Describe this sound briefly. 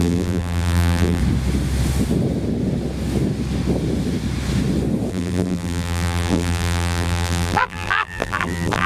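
Fire hose stream spraying onto a burning fuel spill: a steady rush of spray over a low, steady engine hum, with wind buffeting the microphone.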